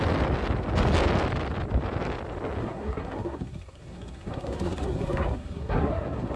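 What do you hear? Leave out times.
Powertrac diesel tractor running as it pulls a tined implement through tilled soil, with wind buffeting the microphone.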